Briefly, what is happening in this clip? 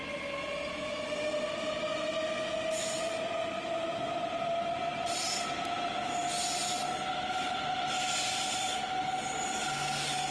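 Öresundståg electric multiple unit passing close by.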